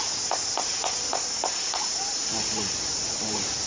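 Steady high-pitched drone of an insect chorus, with a quick run of six sharp ticks, about three a second, beginning about half a second in.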